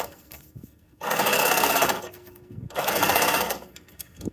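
Janome sewing machine running a straight stitch in two short bursts of about a second each, with a brief pause between them.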